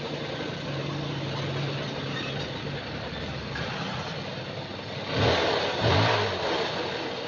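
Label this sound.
motorcycle engine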